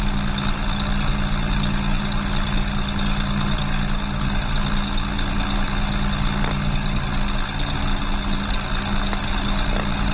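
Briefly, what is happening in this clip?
Cessna 182's six-cylinder horizontally opposed piston engine running at a steady speed, with its propeller turning and the aircraft standing still on the ground.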